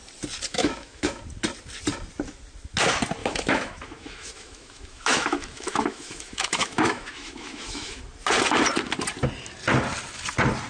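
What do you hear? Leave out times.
Axe splitting firewood on a wooden chopping block: repeated sharp, irregular chops, some in quick pairs, with the crack of the logs splitting apart.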